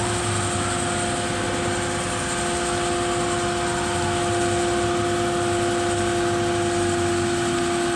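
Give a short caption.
Mobile crane's engine running steadily as it holds and lowers a suspended roof section.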